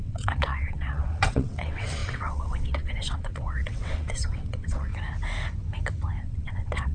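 A woman whispering to the camera in short phrases, over a low steady hum.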